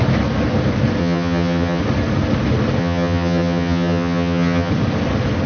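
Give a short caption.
Indesit IDC8T3 8 kg condenser tumble dryer running mid-cycle: a steady, low hum of its motor, fan and turning drum.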